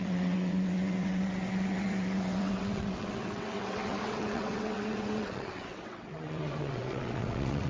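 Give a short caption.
Car engine heard from inside the cabin at full throttle.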